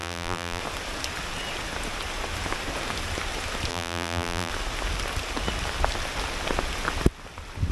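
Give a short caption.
Heavy rain falling through a forest canopy, softened by the trees overhead so that it sounds like ordinary rain.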